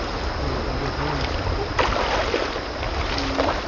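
Shallow rocky stream running, with wind rumbling on the microphone and a splash about two seconds in.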